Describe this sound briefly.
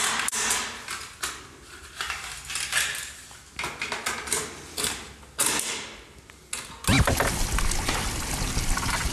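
Steady low hum and hiss with a few faint ticks.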